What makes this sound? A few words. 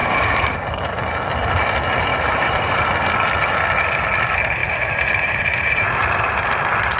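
marble run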